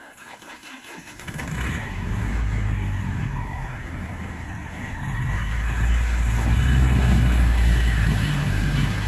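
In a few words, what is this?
truck engine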